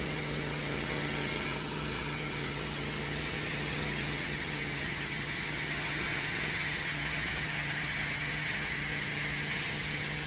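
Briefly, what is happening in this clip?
Small-engine pressure washer running steadily while a foam cannon sprays with a continuous hiss.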